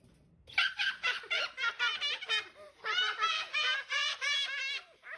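A child laughing hard in rapid high-pitched bursts, about four or five a second, starting about half a second in and going in three long runs with short breaths between.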